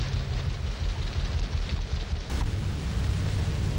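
Steady low rumble with hiss on a 1930s film soundtrack, with one sharp click about two and a half seconds in.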